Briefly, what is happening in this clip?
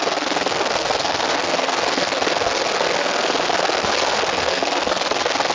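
Rebar bending machine driven by a small engine, running steadily with a fast, even chatter.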